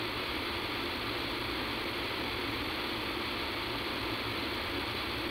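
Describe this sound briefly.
Steady hiss and hum of a telephone conference-call line with nobody speaking, unchanging throughout; the recording has a sound-quality fault that leaves this noise on the line.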